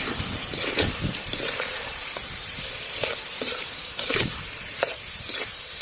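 Chopped pig's tongue sizzling as it is stir-fried in a large steel wok, with a metal spatula scraping and knocking against the pan again and again as the pieces are turned.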